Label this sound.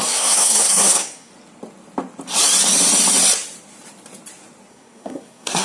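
drill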